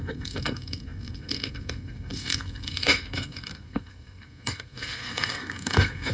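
Glued cardboard sleeve being peeled and slid off a box by hand: low paper-and-card crackling and scraping, with sharp snaps about two and a half seconds in and again near the end, as the glue lets go.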